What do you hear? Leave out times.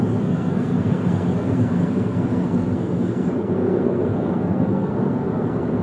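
A car driving in motorway traffic: steady engine and tyre noise with a low hum.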